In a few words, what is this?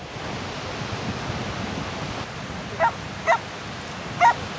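dog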